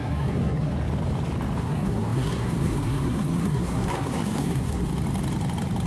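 V-twin cruiser motorcycles rumbling steadily as they ride past one after another.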